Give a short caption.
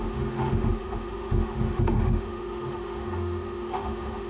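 Steady electrical hum with a few dull knocks.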